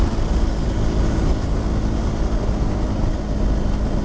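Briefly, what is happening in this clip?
Motorcycle riding at road speed: heavy wind rush on the microphone over the engine's drone.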